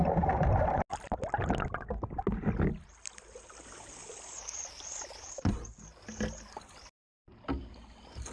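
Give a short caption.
Creek water rushing and splashing through a small metal sluice box, gravel washing over its riffles and mat. After a cut it is quieter.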